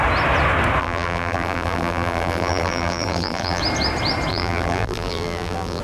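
Distant jet airliner engine noise, a broad steady rush that slowly fades and then drops away suddenly about five seconds in. Small birds chirp over it, with a quick run of about eight falling chirps around two and a half to three and a half seconds in, and scattered bird calls in the quieter background that follows.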